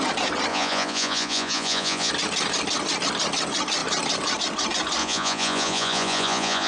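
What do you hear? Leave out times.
Small DC motor on a homemade model tractor running and driving a miniature chaff cutter through a rubber-band belt, with a rapid, even mechanical clatter.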